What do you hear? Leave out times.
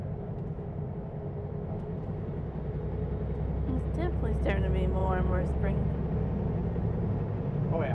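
Kenworth W900L semi truck's diesel engine running steadily at highway speed with road noise, the drone swelling and easing a little over the stretch.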